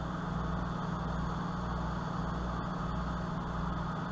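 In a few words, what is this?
machine hum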